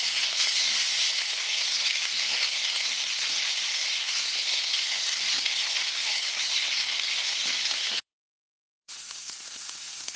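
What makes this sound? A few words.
frying food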